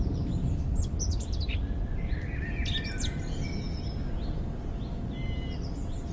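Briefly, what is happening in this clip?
Several birds chirping and singing in quick, overlapping short notes over a steady low background rumble.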